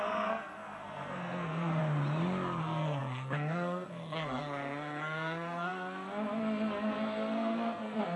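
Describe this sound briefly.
Rally car engine driven hard on a stage.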